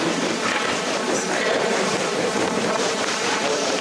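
A chamber full of people rising from their seats: a steady din of chairs shifting and bodies moving, with scattered clatter.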